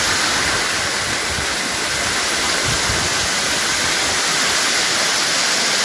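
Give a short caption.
Waterfall: water pouring and cascading over rock in a steady, even rush, with occasional low bumps on the microphone.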